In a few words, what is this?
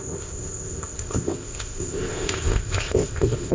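boat knocks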